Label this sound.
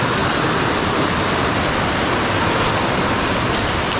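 stream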